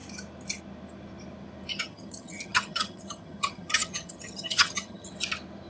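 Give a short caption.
Scattered clicks and light knocks of a mini-PC motherboard being wiggled and pressed back into its sheet-metal case.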